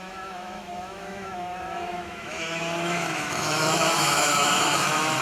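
Several two-stroke racing kart engines buzzing at speed, their overlapping notes growing louder from about two and a half seconds in as the pack of ROK Kids karts comes closer.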